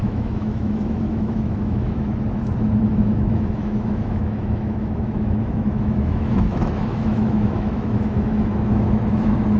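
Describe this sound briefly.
Vauxhall Monaro's V8 engine running steadily, heard inside the car's cabin as a constant drone, with tyre and road noise over it.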